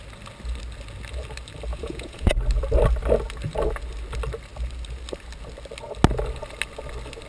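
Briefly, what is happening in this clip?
Muffled underwater water movement and handling noise from a speargun-mounted camera in its waterproof housing.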